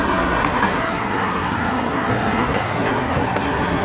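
Steady outdoor background noise of distant road traffic, an even hiss and rumble without a break, with a faint short click about two-thirds of a second in.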